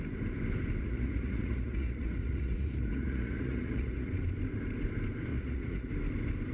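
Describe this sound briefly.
Piaggio X9 Evo scooter running at a steady cruise, its engine and the rush of wind over the on-board camera's microphone blending into one continuous noise.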